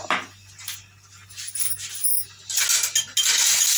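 Glass bowl of flour set down on a marble countertop: two sharp glassy clinks at the start, then a rustling, scraping noise in the last second or so.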